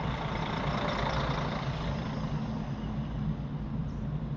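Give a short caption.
City road traffic with a heavy vehicle's engine running steadily underneath.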